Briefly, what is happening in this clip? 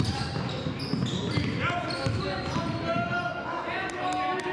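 Gym game noise: many voices of players and spectators talking and calling out over a basketball bouncing on the hardwood floor, with repeated short knocks.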